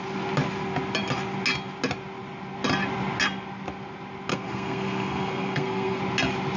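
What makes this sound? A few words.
spoon and pot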